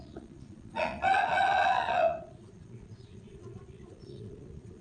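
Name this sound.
rooster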